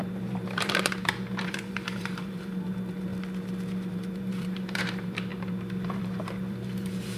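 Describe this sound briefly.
A plastic-gloved hand sprinkling ground spices over raw chicken in a plastic bowl.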